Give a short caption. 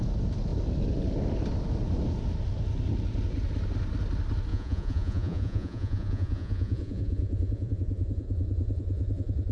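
Ducati Monster S2R 1000's air-cooled L-twin engine, first running on the move with wind noise.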